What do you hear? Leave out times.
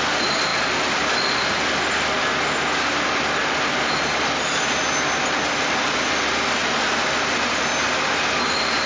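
Rotary bottle washing machine running.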